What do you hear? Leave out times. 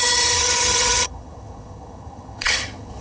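DeWalt router running in a router table with a steady high whine, its bearing-guided bit cutting the edge of a plywood board with a few louder swells as the wood is fed.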